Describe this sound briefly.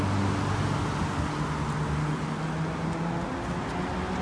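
City road traffic: cars driving past with a steady engine and tyre hum that slowly fades.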